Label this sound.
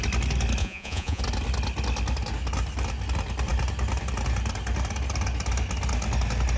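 motorcycle engine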